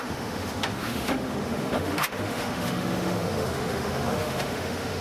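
1963 Volkswagen Type 2 bus's original 1500 air-cooled flat-four engine idling steadily, with a few light clicks over the top.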